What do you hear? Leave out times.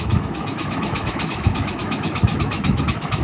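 An engine idling.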